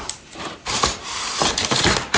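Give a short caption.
Paper rustling and crinkling in bursts as hands rummage in a paper shopping bag and pull out boxed items.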